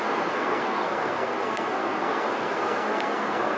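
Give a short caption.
Steady rushing of river water and wind as a small cargo ship passes close by, with a faint low engine hum underneath.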